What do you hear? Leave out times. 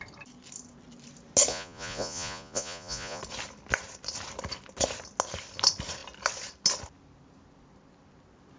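Sweet potato strips being tossed with frying powder in a stainless steel bowl with a wooden spoon: irregular clacks and scrapes in two long bouts with a quiet pause between.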